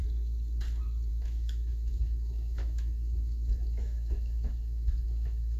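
Room noise: a steady low hum with a few faint, scattered clicks and taps.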